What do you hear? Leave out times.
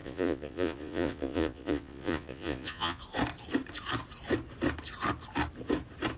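Hard ice being bitten and chewed: a dense, unbroken run of loud, gritty crunches as the ice ring breaks up between the teeth.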